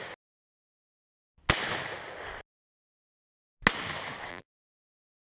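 Shotgun blasts: two sharp shots about two seconds apart, each with a short echo that cuts off abruptly. The tail of a third shot sounds just at the start.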